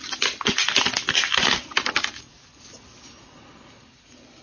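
Plastic packaging crinkling, with quick clicks of silver rounds knocking together, as a cotton-gloved hand picks a round out of the bagged pile. It stops about two seconds in.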